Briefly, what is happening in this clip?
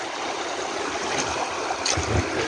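Sea water lapping and sloshing around a small outrigger boat, with gusts of wind on the microphone and a few light clicks.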